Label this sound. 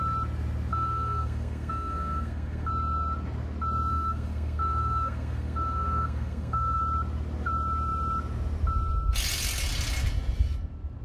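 reversing alarm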